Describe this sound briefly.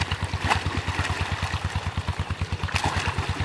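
An engine running steadily with a fast, even beat.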